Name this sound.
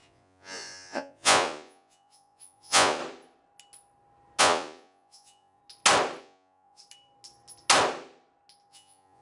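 pistol gunshot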